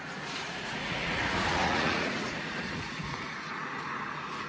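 A vehicle passing on the road, its noise swelling to a peak about two seconds in and then fading.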